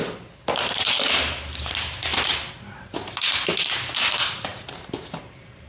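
Cardboard shipping box and plastic product packaging being handled: rustling, crinkling and light taps in several short bursts as items are lifted out and set down.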